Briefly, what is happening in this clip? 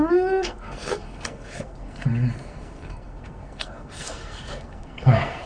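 Close-up eating sounds: chewing and mouth smacks with light clicks.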